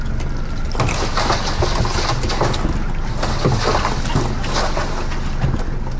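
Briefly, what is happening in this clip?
Yamaha 115 outboard motor running steadily at low trolling speed, a constant low hum.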